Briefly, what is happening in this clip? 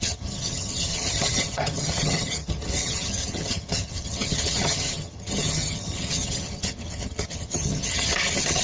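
Hands crushing and crumbling pressed blocks of baking soda into loose powder: a continuous irregular crunching and crackling.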